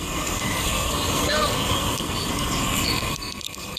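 Outdoor background noise: a steady low rumble, with a few faint high chirps about halfway through.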